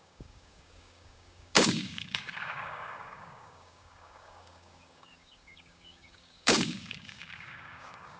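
Two shots from an M1 Garand rifle, about five seconds apart, each a sharp crack followed by a long echo that fades over a couple of seconds.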